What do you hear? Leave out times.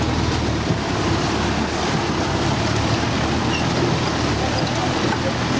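A 4x4's engine running as it drives over a rough, muddy dirt track, its pitch rising and falling as the driver works the throttle.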